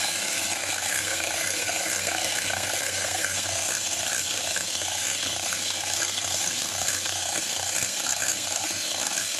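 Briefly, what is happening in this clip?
Electric hand mixer running steadily with its twin wire beaters whisking muffin batter in a glass bowl.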